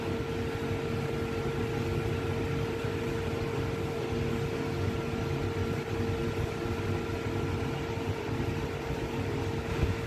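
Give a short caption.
Steady machine hum, like a fan or ventilation unit running, with a constant mid-pitched whine over a low rumble. A few light knocks come from wooden pieces being handled on a board.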